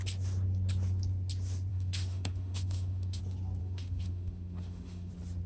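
A steady, low engine hum, easing slightly after about four seconds, with scattered light clicks and taps over it.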